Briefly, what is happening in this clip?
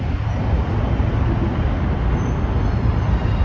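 Norfolk Southern manifest freight train rolling past, a steady dense rail noise.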